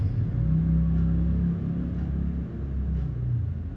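A low motor rumble with a steady hum, setting in about half a second in and easing off near the end.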